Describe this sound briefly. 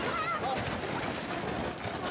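Children's voices shouting and calling out.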